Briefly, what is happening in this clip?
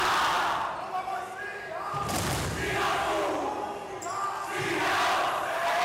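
A team of boys shouting a huddle chant together, many voices yelling at once, loud throughout.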